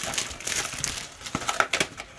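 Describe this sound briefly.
Plastic wrap crinkling and cardboard packaging rustling as Pokémon TCG Mystery Power Boxes are unwrapped and torn open by hand.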